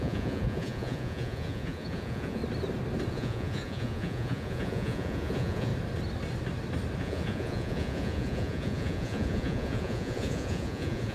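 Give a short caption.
Empty open-top hoppers and gondolas of a freight train rolling past over a grade crossing, a steady rumble of wheels and cars.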